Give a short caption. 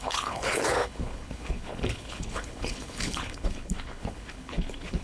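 A person chewing and biting a hand-eaten meal of rice, curry and egg, with wet mouth sounds and crunching, among short clicks of fingers working the food on a steel plate.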